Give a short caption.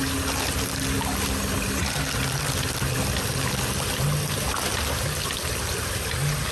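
Water trickling and splashing at a pond's surface, with light rain falling on the water.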